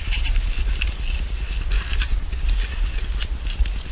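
Scattered small clicks and rustles of hands handling the battery, wires and plastic connectors inside a foam RC airplane's battery bay, over a steady low rumble.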